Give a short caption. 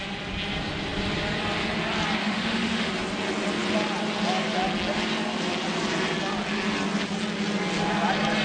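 A pack of four-cylinder stock cars racing on a short oval, their engines running hard and steadily as the field laps.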